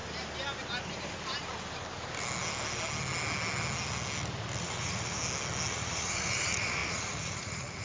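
Steady low drone of the boat's engine, with a fishing reel's drag buzzing from about two seconds in as a hooked sailfish pulls line off. The buzz breaks off briefly about halfway through.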